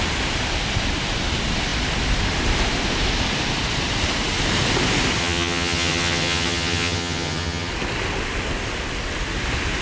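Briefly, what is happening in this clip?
Sea surf breaking and washing over sand and rocks against a concrete sea wall, a steady rush of foaming water that swells and eases as each wave comes in.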